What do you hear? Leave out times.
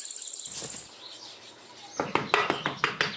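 Birds chirping.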